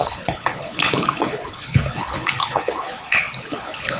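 Wet mouth smacks and chewing from eating soft, ripe soursop (guyabano) pulp: a quick string of sharp wet clicks, two of them louder, about a second in and after about three seconds.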